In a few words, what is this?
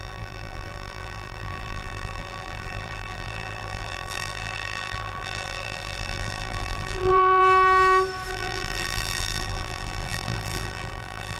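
train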